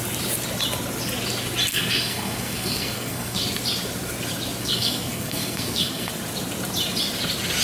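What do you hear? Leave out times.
Small birds chirping, with short high calls repeating all through, over a steady low hum.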